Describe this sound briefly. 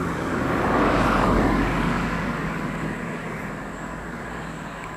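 Taiwan Railways EMU400 electric multiple unit approaching along a viaduct.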